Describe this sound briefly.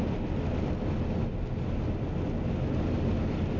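Steady low rumble of a car driving on a snow-covered road, heard from inside the cabin: engine hum and tyre noise with no change in speed.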